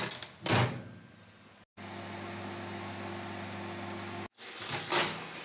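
Microwave oven door pushed shut with two clicks of the latch. The oven then runs with a steady low hum, and near the end the door is clicked open again.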